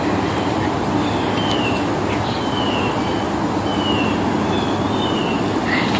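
An animal call, a short falling chirp, repeats about once a second over a steady low hum.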